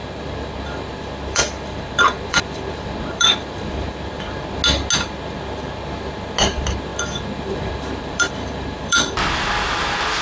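Metal spoon clinking against a ceramic bowl while stirring chopped shallots, chilies and ginger, about ten sharp, ringing clinks at uneven intervals.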